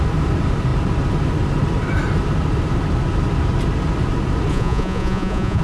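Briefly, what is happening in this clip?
Diesel engines of a Hitachi 350H excavator and a dump truck running steadily, a low rumble with a faint steady whine on top.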